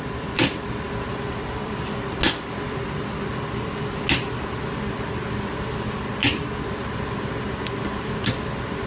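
Rotary shorts-test selector switch on a mutual-conductance tube tester clicking into its detents one position at a time: five sharp clicks about two seconds apart, stepping through the shorts positions to check a tube for shorts between its elements.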